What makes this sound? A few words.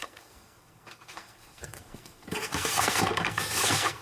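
plastic packaging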